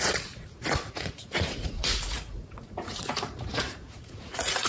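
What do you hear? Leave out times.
Glossy slime being scooped, stretched, folded and squeezed by hand, making irregular sticky clicks and crackles as it pulls apart and presses together.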